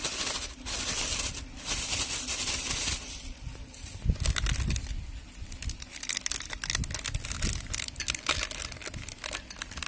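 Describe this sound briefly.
Plastic bag of cornflour crinkling and rustling as it is shaken out over chicken pieces, the powder pouring out with scattered light ticks and a few low bumps.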